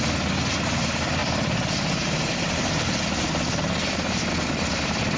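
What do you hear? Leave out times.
UH-60 Black Hawk helicopters with their twin turboshaft engines running and main rotors turning: a steady, loud rush of rotor and turbine noise with a faint high whine.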